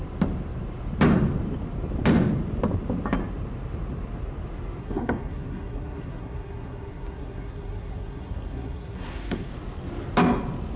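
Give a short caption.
Hammer striking a steel Kenter shackle to knock it apart, each blow a sharp metallic clank with a short ring.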